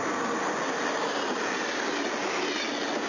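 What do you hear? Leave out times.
Amtrak Keystone passenger train with an ex-Metroliner cab car leading, approaching and passing close by.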